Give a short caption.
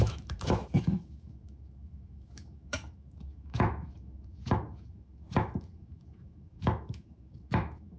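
Chef's knife chopping cabbage and green onions on a wooden cutting board.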